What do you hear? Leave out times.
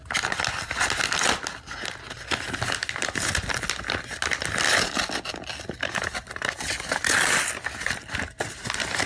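Cardboard and paper packaging being opened by hand: repeated bursts of tearing and crinkling with small knocks, stopping and starting several times.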